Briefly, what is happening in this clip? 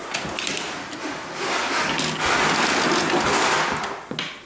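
Plastic toy push vacuum handled and pushed over a wooden floor and rug: a knock as it is lifted.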